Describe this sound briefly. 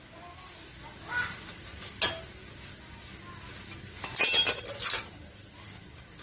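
Metal tools and engine parts clinking against a motorcycle engine's aluminium casing as it is dismantled: a series of sharp, separate clinks at uneven intervals.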